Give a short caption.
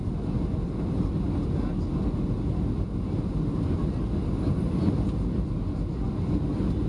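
Steady low rumble inside the cabin of a Boeing 737-700 on its landing approach: engine and airflow noise from its CFM56-7B turbofans and the airframe, even throughout.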